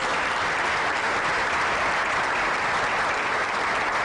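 Audience in a hall applauding, a loud, steady round of clapping.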